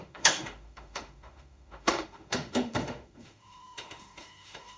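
Jeep Wrangler JK hood being closed: the metal prop rod stowed and the hood lowered and latched, heard as a run of sharp clicks and knocks, the loudest about half a second in and several more around two to three seconds in. A faint steady high tone comes in about two-thirds of the way through.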